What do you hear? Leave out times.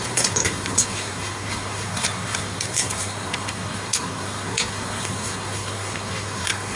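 Scattered small metallic clicks, taps and scrapes as a small screwdriver pries at the metal frame and glued filters of a projector's prism block.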